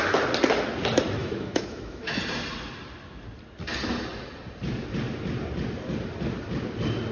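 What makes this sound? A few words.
squash court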